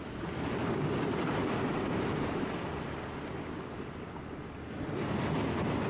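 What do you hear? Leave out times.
Ocean waves breaking and washing in.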